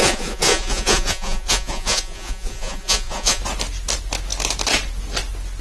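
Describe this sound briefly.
Sharp knife cutting through the woven backing of a piece of carpet from the back, a string of irregular small snaps as the blade severs the backing threads.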